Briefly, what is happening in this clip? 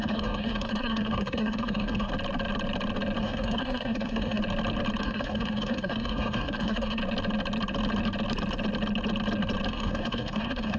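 7¼ inch gauge miniature locomotive running steadily along the track, a continuous even drone with no change in pace.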